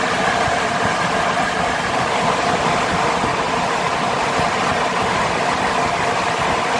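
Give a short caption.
An 18-inch axial fan with a 750-watt, 1400 rpm electric motor running steadily at full speed: an even rush of air with a constant whirring hum of several steady tones.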